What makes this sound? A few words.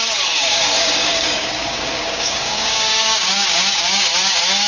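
chainsaw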